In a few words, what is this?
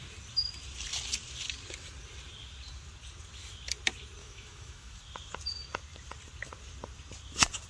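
monkey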